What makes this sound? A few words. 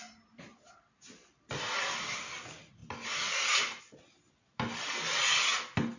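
potato mashing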